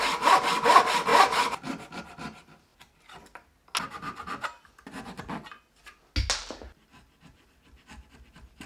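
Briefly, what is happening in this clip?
Hand tools working hardwood.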